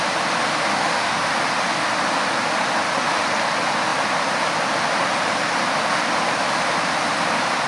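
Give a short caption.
Brook water rushing over a low dam spillway and churning into white-water rapids below: a steady, unbroken rush of falling water.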